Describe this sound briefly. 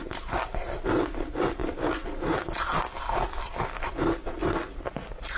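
A bite into a crunchy sugar-coated sweet pastry.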